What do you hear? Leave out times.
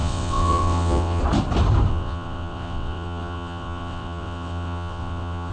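Tobu 9000 series electric train running at speed, heard from inside the car.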